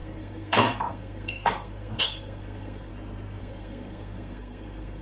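A glass clinking against a glazed earthenware mixing bowl while oil is poured from it: four sharp knocks with a brief high ring, within about a second and a half.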